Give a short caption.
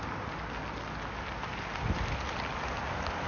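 City street traffic.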